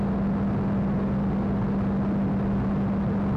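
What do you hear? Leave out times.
Spitfire's V12 piston engine running steadily in cruising flight, heard loud from inside the cockpit as an unchanging drone with a strong steady hum.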